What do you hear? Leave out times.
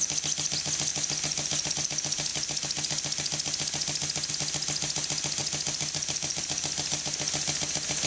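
Stuart S50 single-cylinder model horizontal mill engine running steadily on compressed air at about 5 psi, with rapid, even exhaust beats over a steady hiss.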